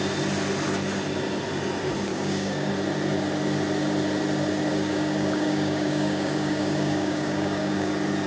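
Carpet extraction cleaner running steadily, its suction drawing through the wand as the wand is pulled across a rug, with a constant low hum under the rush of air.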